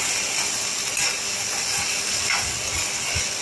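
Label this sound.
stirring pan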